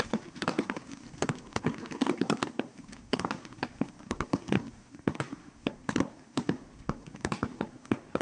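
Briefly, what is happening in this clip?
Consumer firework batteries firing: a rapid, irregular string of launch bangs and small aerial bursts.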